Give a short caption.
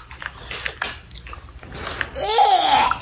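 Potato crisps crunching in scattered bites as they are chewed.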